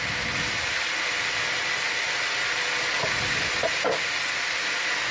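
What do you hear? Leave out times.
Steady hiss with faint steady hum tones on an open audio line, broken by a handful of sharp clicks.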